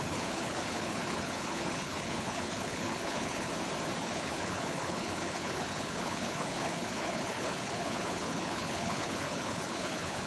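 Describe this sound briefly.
Large bed-type milling machine running with a steady, even rushing noise, its swivel milling head travelling slowly along the machine.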